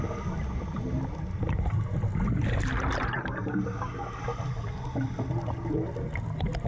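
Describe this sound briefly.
Scuba diver breathing through a regulator underwater.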